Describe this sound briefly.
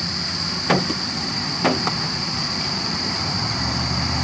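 Steady late-summer insect chorus, a constant high-pitched trill.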